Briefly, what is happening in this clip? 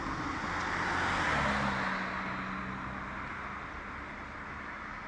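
Street traffic.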